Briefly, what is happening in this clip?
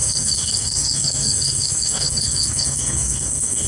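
Night insect chorus: crickets trilling in fast, even pulses, with a few short pauses, over a steady high hiss of other insects.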